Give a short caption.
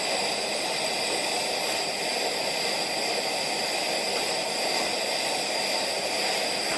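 MSR Simmerlite pressurized stove, converted to burn denatured alcohol, running at full flame under a pot of water with a steady burner hiss.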